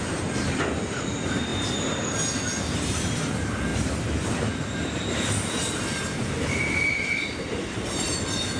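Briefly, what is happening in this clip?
Double-stack intermodal freight cars rolling past close by: a steady rumble of steel wheels on the rails, with scattered wheel clicks and thin, high wheel squeals that come and go.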